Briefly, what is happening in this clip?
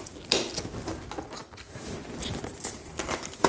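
Inflated latex link balloons being handled and tied together: the latex rubs and knocks irregularly.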